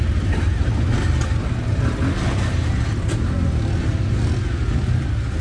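Several ATV engines running close by, a loud steady low rumble.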